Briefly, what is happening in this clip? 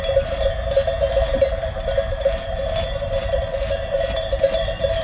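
Bells on a flock of sheep jangling continuously in a dense, shimmering ring.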